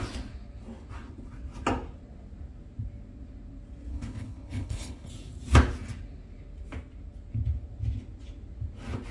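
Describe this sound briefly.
Knife slicing through a raw potato and knocking on the cutting board: irregular sharp, faint knocks.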